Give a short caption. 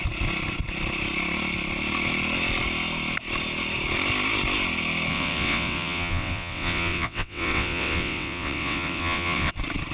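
Trail bike engine running under way, heard through a bike-mounted camera with wind rushing over the microphone.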